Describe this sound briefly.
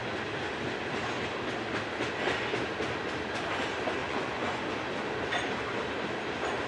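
Coal hopper cars of a freight train rolling past: a steady noise of steel wheels on the rails, with clicking as the wheels pass over rail joints.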